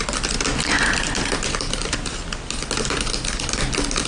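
Typing on a laptop keyboard with long fingernails, a quick, irregular run of light clicks.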